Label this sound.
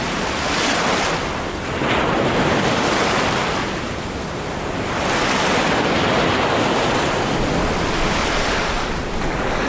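ocean waves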